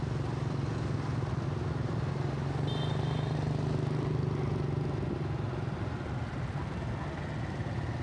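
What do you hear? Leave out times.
Motorbike traffic heard from a moving motorbike.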